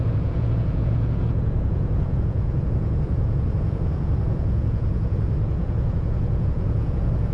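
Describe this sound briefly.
Kenworth heavy-haul tractor's diesel engine droning steadily under way, with road noise.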